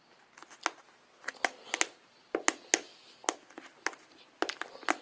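Takeout food packaging being handled: a run of irregular sharp crinkles and clicks, growing denser and louder toward the end.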